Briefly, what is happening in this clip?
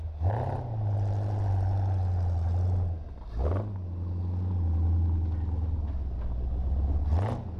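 Flat-fender Jeep's engine revving up and dropping back again and again as the rig crawls up a snowy slope on large off-road tyres, working under load.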